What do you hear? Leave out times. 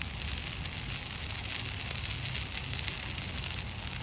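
A pile of dry leaves burning in a stone fire pit, the flames crackling and hissing steadily and slowly growing louder.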